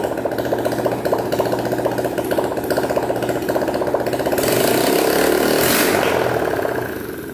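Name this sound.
motorcycle engine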